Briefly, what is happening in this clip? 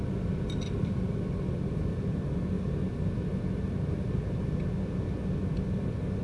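Steady low rumble of workshop background noise, unchanging throughout.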